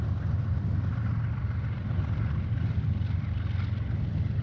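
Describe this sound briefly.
Diesel locomotive engine running loud, a steady low drone with a fast, even pulse.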